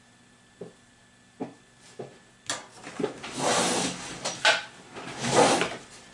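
A few soft scattered clicks, then louder rustling and knocking near the microphone, swelling twice past the middle before dying down.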